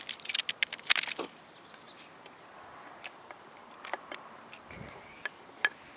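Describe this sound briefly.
Close handling noise.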